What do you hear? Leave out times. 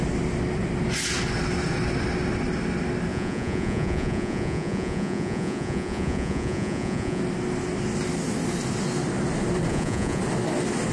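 Kintetsu express electric train (5200-series set coupled to a 1437-series set) standing at the platform.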